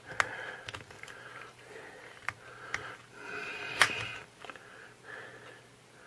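Plastic press-and-turn child-resistant cap on a small bottle clicking as it is twisted without coming open: five or so sharp clicks, the loudest about four seconds in. Sniffs and breathing through the nose run between the clicks.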